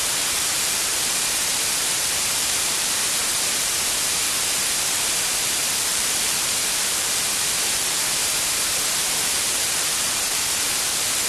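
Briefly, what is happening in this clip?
Loud, steady static hiss, strongest in the high end, with no other sound in it. It is the noise of a corrupted file rather than any real sound.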